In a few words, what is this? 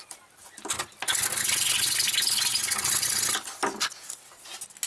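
file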